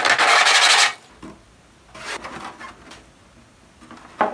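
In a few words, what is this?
sandpaper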